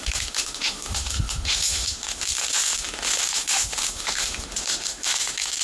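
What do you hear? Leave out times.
Foil wrapper of a Pokémon card booster pack crinkling and tearing as it is opened by hand.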